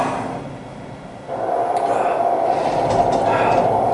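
A hard, breathy exhale of an exhausted exerciser fading out, then about one and a half seconds in the electric motor of an ARX leg press machine starts up and runs steadily with a whine, driving the foot platform back to its start position.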